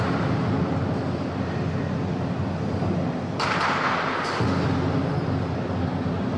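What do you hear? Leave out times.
Chinese dragon-dance percussion: a drum beaten in a fast, dense roll.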